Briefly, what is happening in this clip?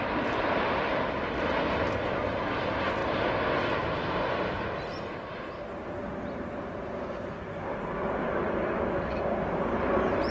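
Jet airliners on final approach passing low, their engines making a steady roar with a faint whine. The level swells and eases as each aircraft goes by.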